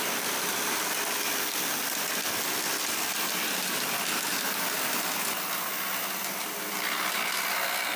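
H0-scale model streetcars running on a layout: a steady whirr of small electric motors and wheels on track, with light ticks. The sound swells twice as cars pass near, about halfway and again for the last two seconds, with a faint whine and a sharp click near the end.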